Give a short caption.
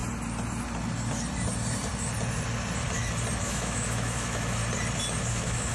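Heavy farm machinery running steadily: a constant low engine hum under a loud rushing noise.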